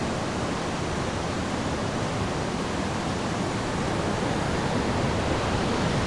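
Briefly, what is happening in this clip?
Steady rush of falling and flowing stream water.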